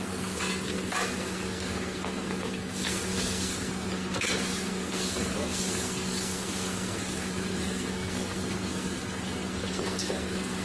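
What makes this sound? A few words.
pots and pans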